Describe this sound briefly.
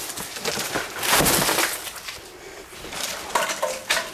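Cardboard boxes and packaging being handled: flaps bending and rustling, cardboard crumpling, and boxes knocking and scraping as they are shifted.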